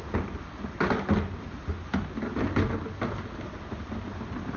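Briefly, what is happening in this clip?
Garbage truck at work.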